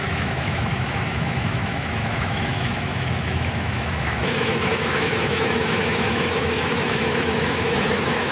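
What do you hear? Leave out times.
Geyser-jet water fountain running: a steady hiss of water shooting up and splashing down.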